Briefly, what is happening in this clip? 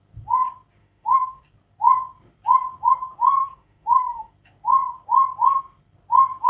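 African grey parrot imitating a dog's bark: a long run of short barks, each dipping slightly in pitch.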